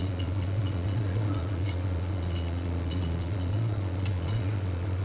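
A metal spoon and ice cubes clinking against a drinking glass as a drink is stirred, in many light, irregular clinks that come thicker about halfway through. A steady low hum runs underneath.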